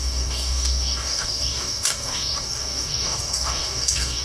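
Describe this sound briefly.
Steady high-pitched chorus of insects, with a few sharp knocks scattered through it.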